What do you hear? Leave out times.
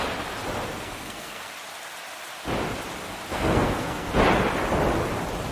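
Heavy thunderstorm: steady rain with repeated sharp thunder cracks, each fading into a rumble.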